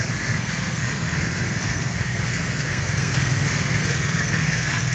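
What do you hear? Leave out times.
Small motorboat engine running steadily as a low, even drone.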